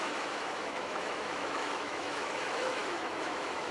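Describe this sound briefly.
Steady rush of water and wind aboard a moving passenger ferry under way, with a faint low hum underneath.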